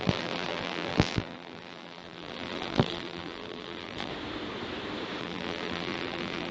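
Footsteps knocking on loose river stones, several sharp clicks spread through the first half, over a steady rushing hiss that drops away briefly about one and a half seconds in.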